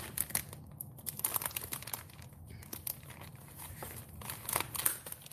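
Soft plastic wet-wipes packet crinkling and crackling in fits and starts as it is handled and wipes are pulled from it.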